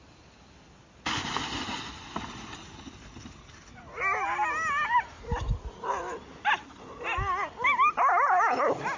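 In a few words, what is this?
dog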